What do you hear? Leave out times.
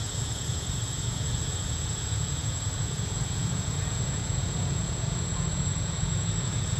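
Steady insect chorus: a continuous high-pitched whine with a fainter buzz below it, unchanging throughout, over a low steady rumble.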